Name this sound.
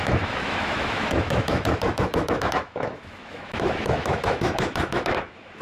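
knocking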